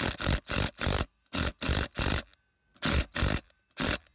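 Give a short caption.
Ridgid brushed cordless impact driver hammering on a tractor lug nut in about a dozen short trigger bursts with brief pauses between them. The nut does not break loose: the driver lacks the torque to undo it.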